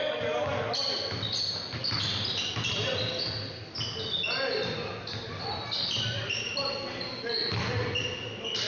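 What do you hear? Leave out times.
A basketball game on a hardwood gym floor: repeated ball bounces, short high sneaker squeaks and players' shouts, all echoing in a large hall.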